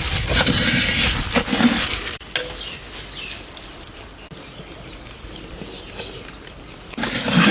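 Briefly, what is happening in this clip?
A metal spoon stirring and scraping flour, butter and milk into pancake batter in a large metal pot, in irregular strokes with clinks.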